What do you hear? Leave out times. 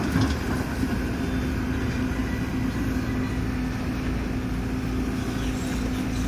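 Kobelco hydraulic excavator's diesel engine running steadily as the machine digs and swings.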